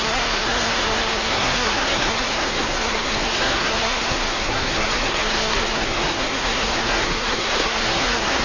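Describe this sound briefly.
Multi-tiered waterfall cascading over limestone ledges into pools: a steady, unbroken rush of falling water.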